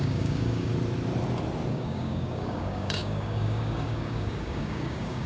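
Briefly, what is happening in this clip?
Metal spatula clinking and scraping against a steel wok while stirring a broth.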